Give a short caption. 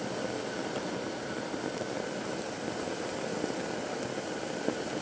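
Glitter burning and melting around a red-hot nickel ball: a steady rush of flame with a few faint pops.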